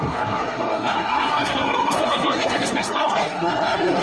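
Arena crowd voices around the cage: overlapping chatter and shouts from several people at once, busier from about a second in.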